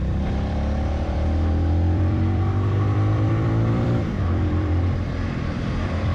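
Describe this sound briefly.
Motorcycle engine running under way, its pitch climbing gradually as it speeds up.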